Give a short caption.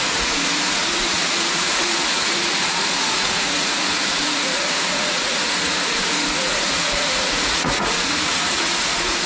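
Chicken and shrimp frying in a wok with a steady sizzle.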